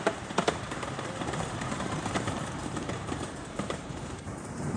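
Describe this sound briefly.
Miniature railway carriages rolling past and away over the track.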